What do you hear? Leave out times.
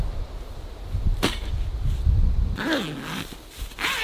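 Canvas tent fabric being handled and fastened: rustling over a low rumble.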